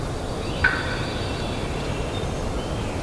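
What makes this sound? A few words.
turkey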